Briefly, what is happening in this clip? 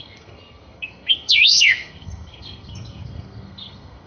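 A caged songbird singing.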